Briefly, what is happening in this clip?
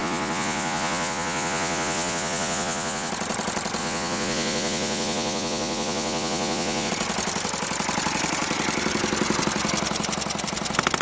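Briggs & Stratton 14 hp V-twin running through open side pipes with a rapid, choppy exhaust beat, on stale gas from the season before.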